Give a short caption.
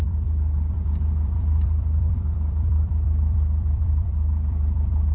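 Cessna 152's four-cylinder Lycoming engine and propeller running at low taxi power, a steady low drone.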